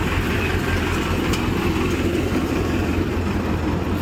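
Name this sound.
combine harvester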